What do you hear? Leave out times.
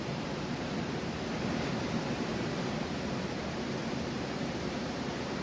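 Ocean surf breaking along a beach, heard as a steady, even wash of noise.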